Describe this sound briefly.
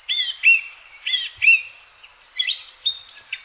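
Nature ambience.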